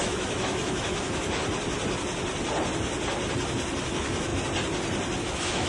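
Sawmill machinery running: a powered roller conveyor carrying a squared log cant toward the gang saw, a steady, dense mechanical noise with a constant hum.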